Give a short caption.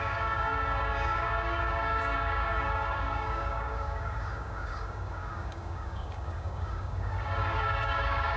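Hartwell Railroad locomotive air horn sounding for a grade crossing as the train approaches.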